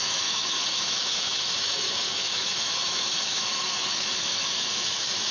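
Angle grinder grinding against the metal side panel of a tram car body, running steadily under load with a high-pitched grinding hiss.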